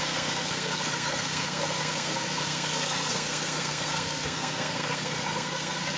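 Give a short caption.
Steady outdoor background noise, like running or trickling water, with a constant low hum under it.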